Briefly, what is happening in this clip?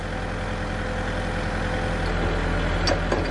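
Kubota tractor engine idling steadily.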